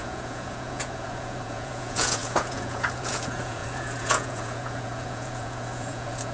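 Scattered small clicks and light taps, about a dozen at uneven intervals, over a steady low hum and hiss.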